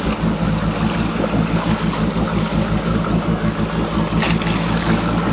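Fishing boat's engine running with a steady low hum under wind and water noise, with a couple of brief knocks, one at the start and one about four and a half seconds in.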